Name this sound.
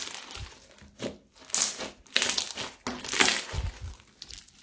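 slime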